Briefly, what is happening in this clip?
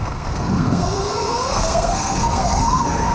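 Electric dirt bike motor whining under racing throttle, its pitch rising and falling with speed over a steady rush of noise.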